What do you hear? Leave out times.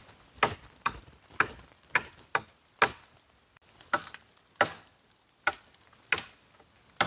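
Dry wood being chopped with a blade.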